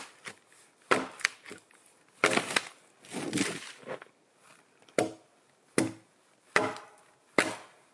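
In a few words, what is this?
axe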